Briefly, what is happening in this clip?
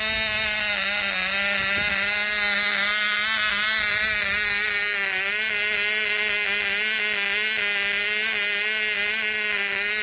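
Cox Pee Wee .020 glow engine on a model airplane running on a ground test.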